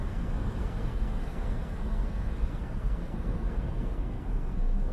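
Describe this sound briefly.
Steady low rumble of street traffic.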